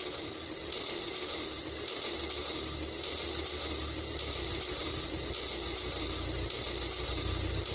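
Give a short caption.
Rail King battery-powered toy train running along its plastic track, a fast, even clicking rattle of wheels and gears over a low motor hum.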